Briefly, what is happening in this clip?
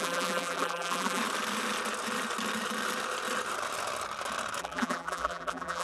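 Marbles poured from a plastic jar into a plastic bucket.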